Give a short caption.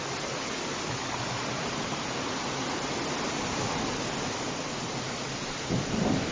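Steady rain falling during a thunderstorm.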